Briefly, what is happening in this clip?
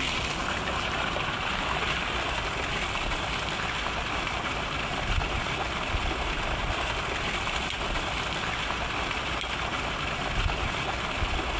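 Steady outdoor hiss with irregular low gusts of wind buffeting the microphone. A few faint clicks come from metal tongs worked in the steel top of a small wood-burning rocket stove.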